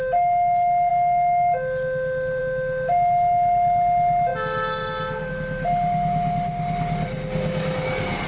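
Level crossing warning alarm sounding two alternating tones, high then low, each held about a second and a half, over the low rumble of an approaching CC 203 diesel locomotive. About four and a half seconds in, a short many-toned horn chord sounds. Then the rushing wheel noise of the passing train rises and drowns the alarm.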